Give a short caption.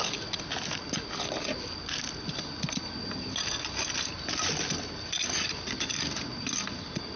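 A machete blade digging into dry, stony soil: irregular chopping and scraping strokes with small stones and clods knocking and rattling. A faint steady high tone runs underneath.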